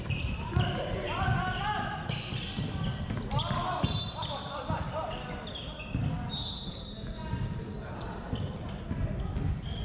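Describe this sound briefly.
Indoor basketball game in a large echoing hall: players calling out to each other over a basketball dribbling and bouncing on the hardwood court.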